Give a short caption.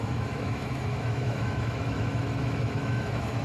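A vehicle engine running steadily as a low hum.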